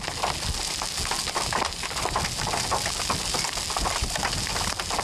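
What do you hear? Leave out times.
Hail pelting down.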